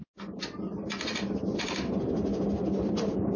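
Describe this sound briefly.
Sharp metallic clicks and clinks as a freshly cut SIP22 key is unclamped and lifted out of the steel jaw of a 2M2 Tank key cutting machine, over the machine's steady hum.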